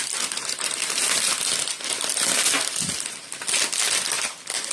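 Clear plastic film over a framed canvas crinkling in irregular bursts as it is opened and handled.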